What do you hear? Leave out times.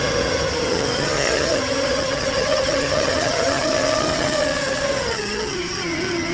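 Brushless motors and propellers of a Hermit 145 V2 micro quadcopter whining in flight, heard from a camera mounted on the quad.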